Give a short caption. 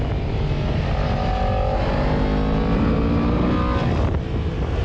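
Yamaha MT-10 SP's 998 cc crossplane inline-four engine at racing speed, its pitch climbing and breaking again and again as it pulls up through the gears.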